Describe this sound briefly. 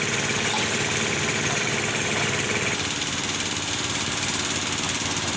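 Engine running steadily, a continuous hum.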